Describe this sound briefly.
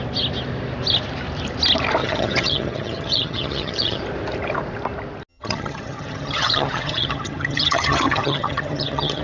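Small waves lapping and splashing against a harbour pier.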